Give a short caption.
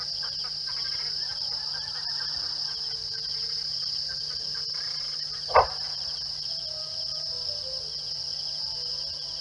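Steady high-pitched chorus of crickets, with faint scattered chirps and calls beneath it and a low steady hum.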